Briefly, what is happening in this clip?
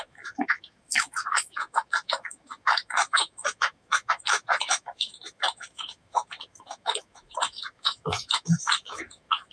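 Close-miked wet chewing of a mouthful of noodles: a steady run of short smacking mouth clicks.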